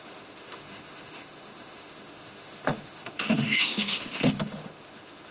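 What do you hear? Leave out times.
Handling noises as a plastic food tub of greens and insects is brought into a reptile tank.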